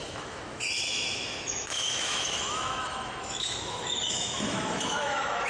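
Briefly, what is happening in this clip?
Court shoes squeaking and feet landing on a wooden sports-hall floor in quick, irregular bursts of badminton footwork, echoing in the large hall.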